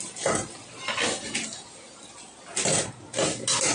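Metal spatula knocking and scraping against a frying pan and a metal draining pot as fried risoles are lifted out: several separate clinks with quiet gaps between, a cluster of them near the end.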